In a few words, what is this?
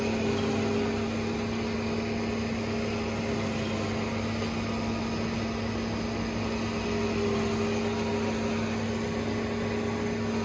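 engine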